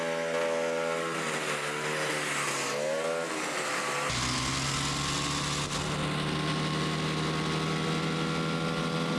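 Bajaj Pulsar motorcycle engine (a single-cylinder four-stroke) running hard as it drives a small homemade boat. Its pitch dips and recovers about two and a half seconds in, then settles into a deeper, fuller steady drone from about halfway through.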